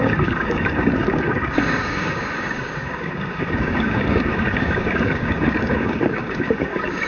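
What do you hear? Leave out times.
Scuba diver breathing underwater through a regulator.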